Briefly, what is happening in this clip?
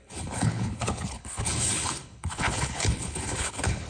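Cardboard shipping box being torn open by hand: ripping and rustling cardboard with several irregular knocks as the box and its flaps are pulled about.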